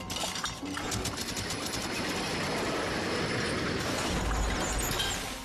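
A dense rattling, clattering rumble that builds, peaks with a deep boom about four and a half seconds in, then dies away over the next second.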